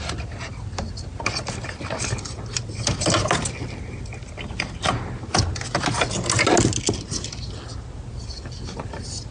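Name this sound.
wiring connectors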